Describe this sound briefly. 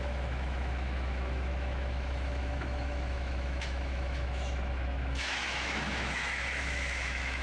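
Caterpillar M318D wheeled excavator's diesel engine running steadily under load, with a held whine over the rumble as the clamshell grab is swung and worked.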